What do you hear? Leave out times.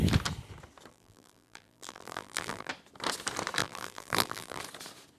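Paper crinkling and rustling in uneven bursts as a letter is handled.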